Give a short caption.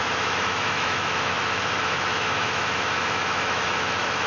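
KiHa 181 series diesel railcar's 12-cylinder DML30 diesel engines idling steadily while the train stands at the platform.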